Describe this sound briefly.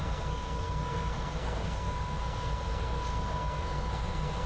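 Frankfurt Airport SkyLine people mover running along its elevated guideway, heard from inside the car: a steady rumble from the rubber tyres on the concrete track.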